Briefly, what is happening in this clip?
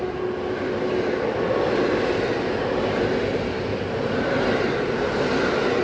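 Passenger express hauled by an EP09 electric locomotive passing a station platform at speed.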